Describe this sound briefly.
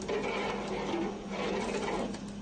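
Metal spoon stirring soup in a large copper pot, scraping and clinking against the sides, over a steady low hum. Milk is being poured into the pot as the stirring begins.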